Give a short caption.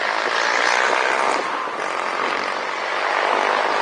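Road and wind noise from a car driving along a city street: a steady rushing noise that swells somewhat later on, with a few brief clicks.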